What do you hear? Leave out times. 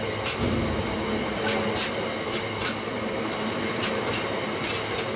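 A Class 66 diesel locomotive passes.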